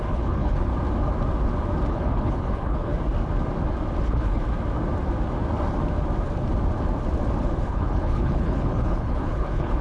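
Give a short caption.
Steady cabin noise of a car driving at an even speed: a deep rumble of tyres on the road and engine, heard from a dash cam on the dashboard.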